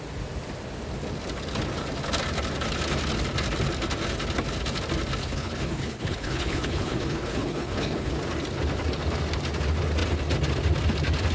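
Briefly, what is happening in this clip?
Cloth strips and brushes of an all-cloth automatic car wash brushing and slapping against the car, heard from inside the cabin, over water spray on the glass and a low rumble.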